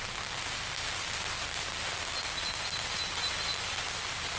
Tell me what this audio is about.
Soundscapes > Nature
24h ambiance pt-08 - 2025 04 16 12h00 - 15H00 Gergueil Greenhouse
Subject : One part out of ten of a 24h MS recording of Gergueil country side. Recorded inside a Greenhouse. Date YMD : Project starting at 20h20 on the 2025 04 15, finishing at 20h37 on the 2025 04 16. Location : Gergueil 21410, Côte-d'Or, Bourgogne-Franche-Comté. Hardware : Zoom H2n MS, Smallrig Magic-arm. At about 1m60 high. Weather : Rainy, mostly all night and day long. Processing : Trimmed added 5.1db in audacity, decoded MS by duplicating side channel and inverting the phase on right side. (No volume adjustment other than the global 5.1db).
2025, 21410, April, Bourgogne-Franche-Comte, Cote-dor, country-side, early-afternoon, field-recording, France, Gergueil, green-house, H2N, mid-day, Mid-side, MS, plastic, rain, raining, rain-shower, Rural, shower, spring, weather, windless, Zoom-H2N